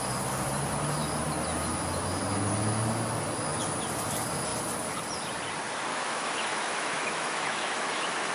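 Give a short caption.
Outdoor ambience: a steady hiss.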